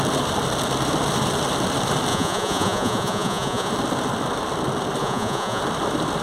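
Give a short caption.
Heavy rain drumming steadily on a car's roof and windshield, heard from inside the moving car.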